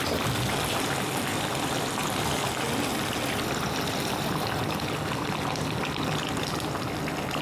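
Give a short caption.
Dal makhani simmering in an enamelled cast-iron pot, bubbling faintly as a wooden spoon stirs through it, with small scattered clicks and splashes.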